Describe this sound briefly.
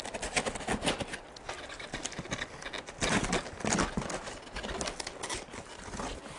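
Scissors slitting packing tape on a cardboard box: irregular scraping and crackling of tape and cardboard.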